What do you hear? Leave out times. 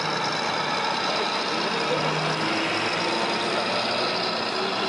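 RC model Mercedes-Benz Actros truck with tanker trailer driving slowly, an engine-like running sound holding steady with slight shifts in pitch, under the constant murmur of a crowd in a busy hall.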